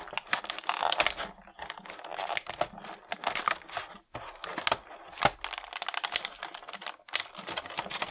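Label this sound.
plastic packaging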